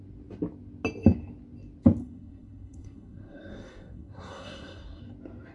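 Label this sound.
breathing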